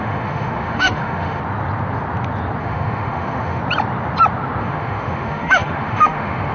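A 5½-month-old Belgian Malinois puppy giving about five short, high-pitched barks. One comes early, then the rest mostly in pairs.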